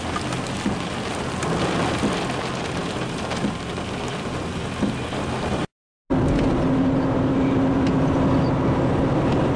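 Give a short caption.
Heavy rain mixed with small hail beating on a vehicle, heard from inside the cab as a dense, steady hiss with many small ticks. A steady hum joins in a middle stretch between two abrupt cuts.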